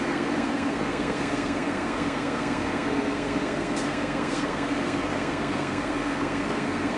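Steady room background hum and hiss, with a few faint, brief rustles.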